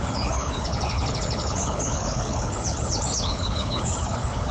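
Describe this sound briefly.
Small birds chirping and singing in bursts, with a few rapid trills, over a steady background hiss and rumble.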